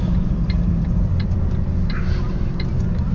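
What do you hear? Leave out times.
Iveco truck's diesel engine and road noise as a steady low drone inside the cab.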